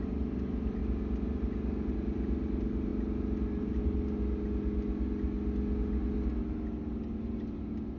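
2002 Chevrolet Silverado's Duramax 6.6 L V8 turbodiesel pulling at full throttle around 2,900 rpm, heard from inside the cab, its pitch sagging slightly and its level falling near the end. The truck is down on power under load, with fuel rail pressure far below what the computer commands (code P1093).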